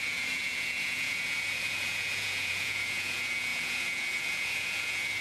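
Industrial woodworking machine running steadily, a constant high whine over a low hum.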